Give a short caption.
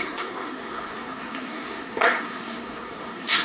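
A wooden spoon knocking and scraping against a plastic mixing bowl as a sticky cheese dough is scraped out onto parchment paper: scattered light clicks and knocks.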